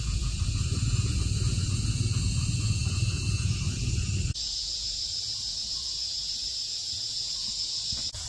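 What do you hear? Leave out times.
Steady high-pitched insect chorus.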